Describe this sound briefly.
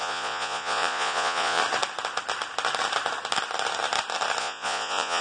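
A long firecracker strip going off: a dense, rapid crackle of small bangs that runs on without a break.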